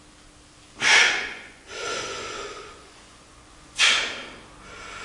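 A man's forceful breathing while lifting a barbell in hip thrust repetitions: two sharp breaths about three seconds apart, each followed by a quieter, longer breath.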